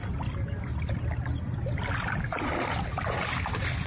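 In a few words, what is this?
water splashing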